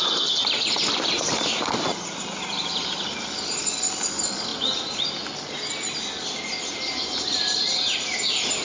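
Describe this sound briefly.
Woodland birds singing and calling, several overlapping chirps and trills, over a faint steady background hiss.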